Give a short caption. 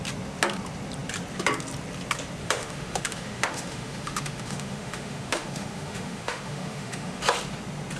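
Eggs being cracked one after another against the rims of stainless-steel pans.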